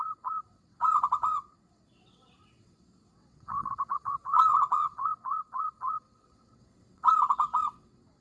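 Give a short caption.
Zebra dove (perkutut) cooing.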